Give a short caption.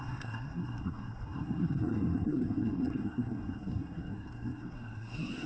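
A scuba diver breathing through a regulator, recorded underwater.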